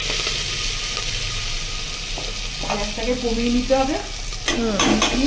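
Marinated basmati rice sizzling in hot mustard oil as it is spooned into an aluminium pot, with a spoon scraping the rice out of a bowl. Two short squeaky scrapes come about two and a half and four and a half seconds in.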